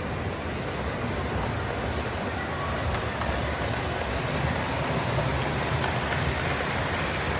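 Model train running on layout track, a steady rumble of wheels and motor that grows somewhat louder in the middle as the train comes close.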